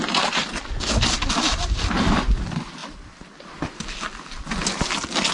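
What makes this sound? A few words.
wind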